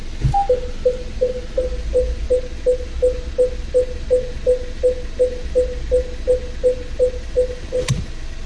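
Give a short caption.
Peugeot 3008's rear parking-sensor warning sounding as reverse is selected.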